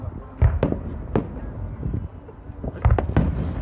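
Aerial fireworks shells bursting overhead: sharp bangs in quick succession just over half a second in, another about a second later, and a rapid group of three around three seconds in, over a low rumble.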